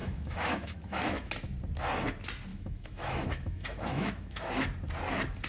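Microfiber towel rubbed hard back and forth over vinyl decals and their transfer tape on cardboard, in scratchy strokes about twice a second. It is burnishing the cut vinyl pieces so they stick to the clear transfer tape.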